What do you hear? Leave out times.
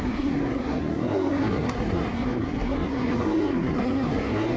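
Yamaha YZ450FX's 450 cc single-cylinder four-stroke engine running steadily as the dirt bike rides along a trail, its pitch wavering slightly up and down with the throttle.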